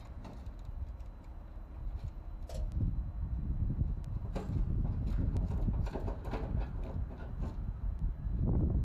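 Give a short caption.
Wind buffeting the phone's microphone in an uneven low rumble, with scattered knocks and clatter throughout.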